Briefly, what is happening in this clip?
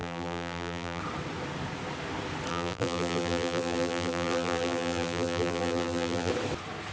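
Steady rushing noise with a faint constant hum from a stove burner heating a large aluminium pot of fish curry gravy.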